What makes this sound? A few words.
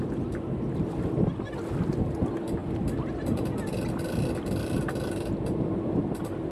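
boat engine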